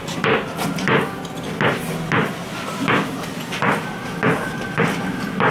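A basketball being dribbled on a carpeted floor: a steady run of bounces at about three every two seconds, each with a short ringing ping from the ball.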